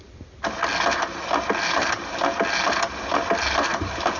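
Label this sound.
cat toy motor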